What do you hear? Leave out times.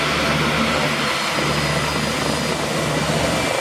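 Eurocopter EC145 (MBB/Kawasaki BK 117 C-2) twin-turbine helicopter hovering just above the runway: the steady whine of its turbines over the pulsing of the rotor blades.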